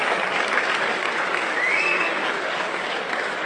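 Arena crowd applauding, with a short rising whistle about halfway through, the applause dying down near the end.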